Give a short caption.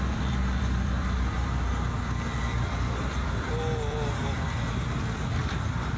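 Steady low engine drone and road noise from a vehicle travelling at speed on a highway, with a few brief wavering sounds, like voices, now and then.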